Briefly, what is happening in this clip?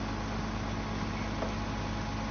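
Heavy diesel engine of earthmoving machinery running steadily.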